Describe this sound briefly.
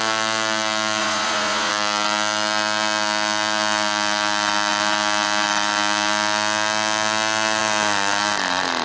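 Forster 29 spark-ignition two-stroke model aero engine running flat out at about 7,000 rpm on a test stand, turning an 11x6 propeller with a steady high buzz.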